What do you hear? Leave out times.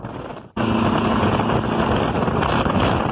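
Wind and road noise rushing past an open car window at highway speed, mixed with the steady running of vintage intercity coaches' diesel engines close alongside.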